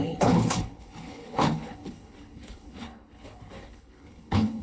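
Sheet-metal furnace blower housing being flipped over on a concrete floor: a series of clunks and scrapes, the loudest at the start and a sharp knock about one and a half seconds in, with lighter knocks after.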